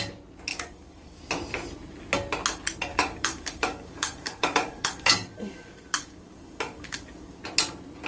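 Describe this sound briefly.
Kitchen clatter of pots, pans and utensils: many sharp, irregular clinks and knocks.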